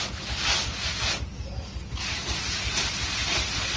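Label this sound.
plastering float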